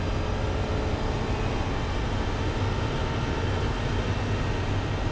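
Race car's onboard sound heard from inside the cockpit at speed on a straight: a steady low engine drone with road noise, with no gear changes or rev swings.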